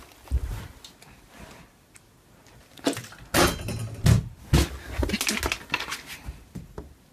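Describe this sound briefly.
Plastic water bottle thrown up at a wooden door, knocking against it and clattering to the floor.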